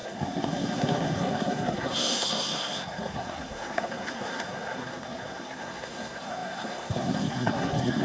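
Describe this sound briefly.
Scuba diver breathing through a regulator underwater: short hissing inhalations alternating with longer bubbling exhalations, about five breaths.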